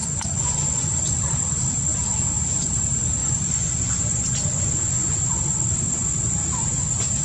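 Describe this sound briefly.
Steady high-pitched drone of insects over soft outdoor background noise.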